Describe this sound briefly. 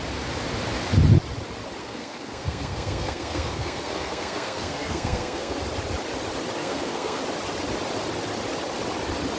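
Rushing water of a small rocky stream cascading over little falls, a steady even rush.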